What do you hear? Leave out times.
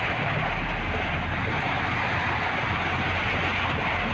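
Heavy rain hitting the roof and windshield of a moving vehicle, heard from inside the cab, over a steady low engine and road rumble.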